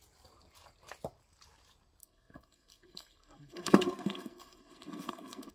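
Scattered light clicks and scrapes of live river crabs moving in a plastic bucket, then a louder knock and rustle about four seconds in as a hand grips and handles the bucket.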